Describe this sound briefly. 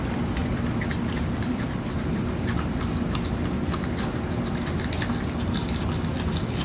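Virginia opossum chewing and tearing at a rotisserie chicken carcass: scattered crunches and sharp clicks.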